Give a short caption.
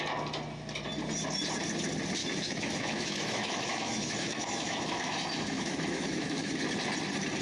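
Hydraulic excavator working: its diesel engine runs steadily under a constant clatter of scraping and knocking.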